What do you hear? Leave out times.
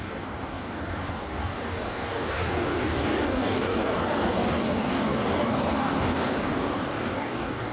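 A Greater Anglia Class 755 bi-mode multiple unit, running on its diesel power pack, approaches and runs along the platform.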